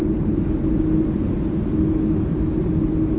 Independence Place, Minsk, Belarus, air conditioning
air conditioning system of the underground supermarket